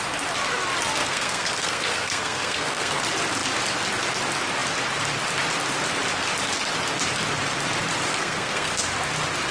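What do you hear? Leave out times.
Steady rain falling on a wet concrete terrace and into its puddles, with scattered drips.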